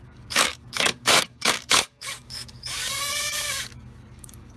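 Cordless impact driver backing out a 10 mm bolt: several short, sharp bursts in the first two seconds, then one steady run of the motor for just under a second about three seconds in.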